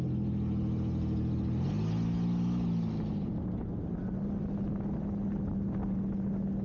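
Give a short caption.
Race car engine heard from inside the cockpit, running steadily at low speed.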